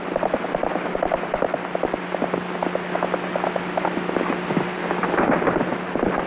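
Horses' hooves clattering through brush: a quick, irregular run of knocks that thins out midway and comes back louder a little before the end. A steady low hum from the old film soundtrack runs underneath.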